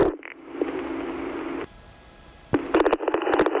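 Police two-way radio between transmissions: a short beep, then about a second of open-channel static that cuts off abruptly. After a brief lull, a click marks the next transmission keying up near the end.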